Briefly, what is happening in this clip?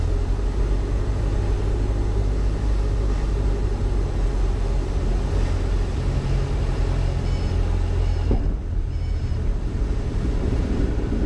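Cessna 172's piston engine and propeller heard from inside the cabin during final approach and landing.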